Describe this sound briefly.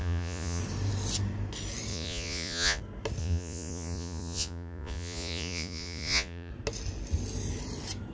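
Steel knife blade scraping back and forth on a wet stone block, sharpening its edge.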